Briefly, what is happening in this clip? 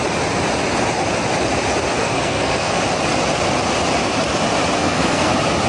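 Fast mountain river rushing over a rocky bed: a loud, steady rush of water.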